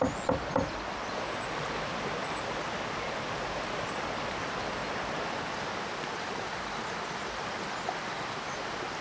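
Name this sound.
knife chopping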